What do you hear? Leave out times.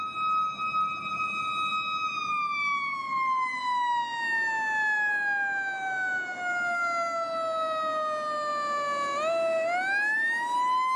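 Fire rescue truck sirens.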